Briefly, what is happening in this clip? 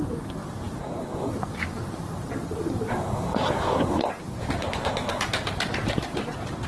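A flock of domestic fancy pigeons cooing softly while feeding, with quick runs of sharp taps as beaks peck grain from concrete.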